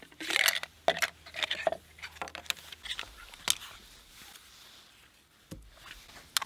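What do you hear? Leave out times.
A string of irregular clicks, knocks and scrapes: plastic and metal camping coffee gear (an AeroPress Go and a Jetboil cup) being handled and set down on a wooden table.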